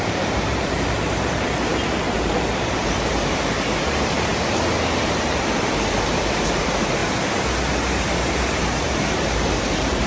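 Fast mountain river rushing over boulders and rapids: a steady, unbroken rush of white water.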